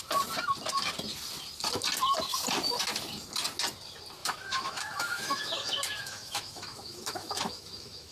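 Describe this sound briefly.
A flock of chickens moving about in a wire-mesh pen: scattered sharp clicks and scuffs.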